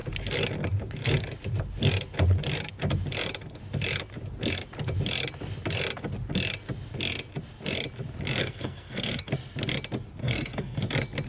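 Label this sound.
ratchet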